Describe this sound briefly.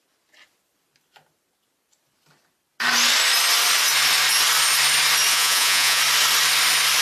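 Ryobi sliding compound miter saw cutting half-lap notches in half-inch pine.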